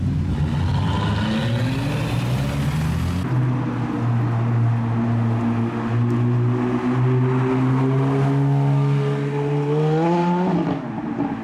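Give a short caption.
Performance car engines heard one after another as they pull away and pass on a street: a Subaru Impreza, a Jaguar F-Type SVR and a Ferrari F430 Spider. Revs rise and fall.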